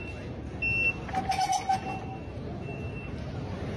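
Station ticket-gate reader giving a short high beep just before a second in, then a brief loud clatter with a pulsing tone as the gate paddles swing open.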